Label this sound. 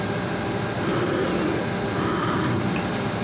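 paintbrush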